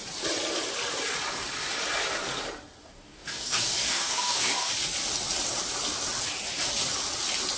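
Water running in two spells: about three seconds of splashing flow, a brief pause, then about four seconds more that stops just before the end.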